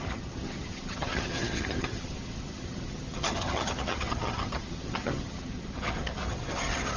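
Felt-tip marker scratching faintly as it is drawn along the edge of a cardboard template onto a sheet of foam, in several short strokes.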